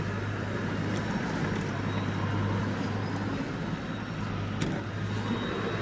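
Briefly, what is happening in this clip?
Street traffic: vehicles passing with a steady low engine hum under the road noise, and a couple of short sharp clicks.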